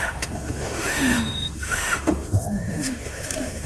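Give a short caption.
Water lapping and trickling against the side of a small fishing boat, with a few light clicks.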